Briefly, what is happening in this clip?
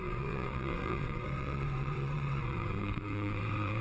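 Motorcycle engine heard from an onboard camera on the bike during a lap of a race track, revving up and dropping again and again through gear changes and corners, under heavy wind rush.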